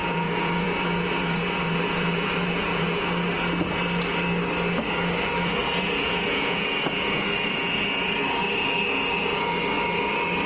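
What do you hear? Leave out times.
Electric stand mixer running steadily at one speed, its motor humming at a constant pitch as it beats cream in a stainless steel bowl.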